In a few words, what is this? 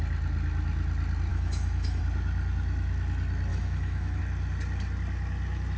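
diesel locomotive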